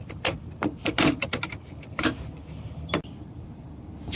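Plastic trim piece at the mirror base clicking and knocking against the van's door frame as it is pushed and worked into place: about nine irregular sharp clicks, most of them in the first couple of seconds.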